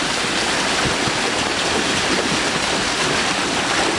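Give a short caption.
River water pouring over a weir into a churning pool, a loud, steady rush; the river is running high.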